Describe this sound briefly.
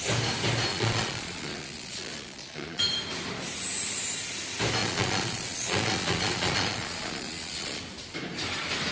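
Automatic card punching machine running.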